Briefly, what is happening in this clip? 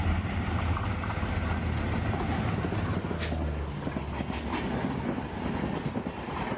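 A WDP3A diesel locomotive passes at speed with a heavy low engine drone.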